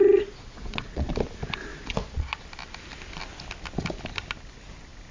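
A high voice falling in pitch in the first half-second, then light scattered pats and ticks of a papillon puppy moving about and pawing at a knitted toy on a carpet.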